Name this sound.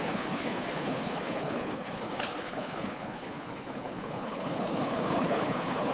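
surf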